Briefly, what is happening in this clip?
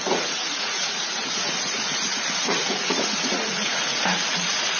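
Spice masala sizzling in hot oil in a frying pan while a wooden spatula stirs it, with scattered knocks and scrapes of the spatula against the pan.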